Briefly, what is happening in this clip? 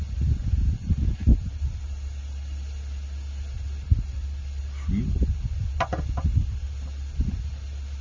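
Combination wrench working bolts on the top of a Cat C15 diesel during a jake brake solenoid change: scattered metal clinks and knocks.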